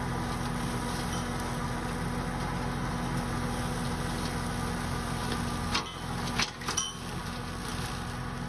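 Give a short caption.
Kioti compact tractor's diesel engine running steadily under load, driving a BG AGL125F flail mower through tall grass.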